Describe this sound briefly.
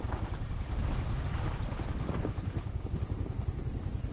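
Wind buffeting the microphone on a moving motorcycle, over a steady low rumble of engine and road noise, with a few scattered knocks.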